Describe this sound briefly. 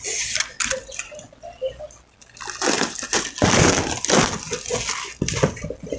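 Book packaging being cut open with a utility knife and torn off, with tearing and crinkling in irregular bursts.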